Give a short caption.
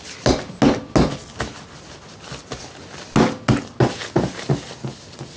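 Gloved hands pressing and slapping bread dough against a countertop while shaping it into a loaf.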